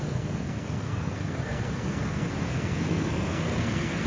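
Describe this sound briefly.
Steady road traffic noise, an even rumble with no distinct events.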